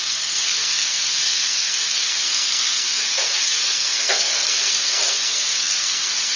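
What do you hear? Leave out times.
Ground beef sizzling steadily in hot fat as it browns in a frying pan, with a few faint ticks and pops along the way.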